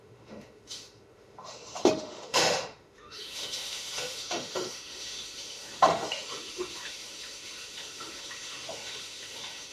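Metal utensils and a steel bowl clattering, then a tap running in a steady stream for about seven seconds with clinks of dishes under it, shut off near the end.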